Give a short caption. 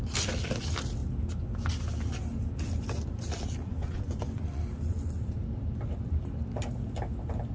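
Paper and packing peanuts rustling and crackling in short bursts as a shipping box is unpacked by hand, over a steady low hum.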